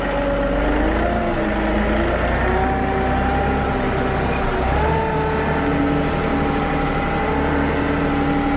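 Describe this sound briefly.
John Deere compact diesel tractor engine running under work as the front loader is operated.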